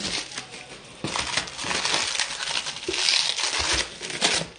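Plastic bubble wrap crinkling and crackling as a hand pulls a small glass bottle out of its wrapping.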